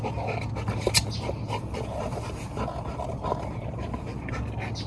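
Golden retriever panting while lying down, with scratchy rustling and a sharp click about half a second in.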